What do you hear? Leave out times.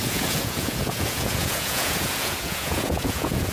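Wind buffeting the microphone over the rush and splash of a boat's bow wave moving through the sea.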